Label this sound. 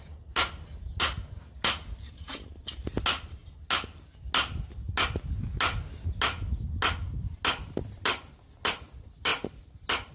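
hammer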